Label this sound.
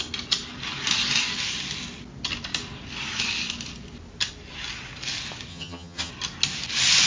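model train car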